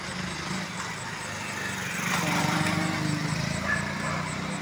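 Street traffic under a steady motorbike engine hum, swelling to its loudest about two and a half seconds in and then easing off.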